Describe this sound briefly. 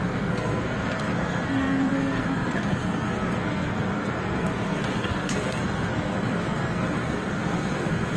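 Potato fries sizzling steadily in hot oil in a wok-like pan on a gas burner.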